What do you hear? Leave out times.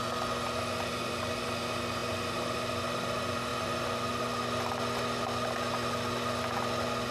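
Sherline CNC chucker lathe taking a turning cut: a steady motor hum and whine with the hiss of the tool cutting the spinning bar.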